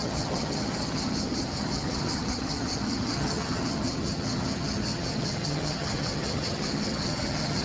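Cicadas chirring: a high, steady pulsing buzz that keeps an even rapid rhythm, over the low rumble of street traffic with an engine running.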